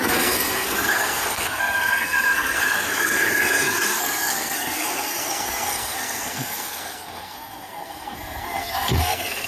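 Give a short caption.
Large-scale electric RC monster truck, a Losi 5ive-T with a Lehner brushless motor on 12S, accelerating away across sand.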